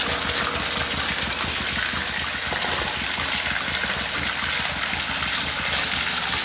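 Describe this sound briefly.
Small electric motor of a miniature homemade juice crusher switching on suddenly and running steadily with a fast buzzing whir.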